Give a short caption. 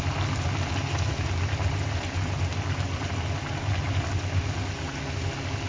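Broth boiling in a wok: a steady low rumble with bubbling.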